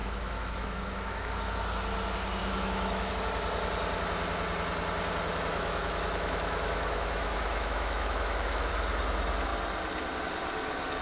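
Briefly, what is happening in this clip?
Ford 5.0 V8 idling with one ignition coil unplugged, so one cylinder is not firing: a deliberately induced misfire.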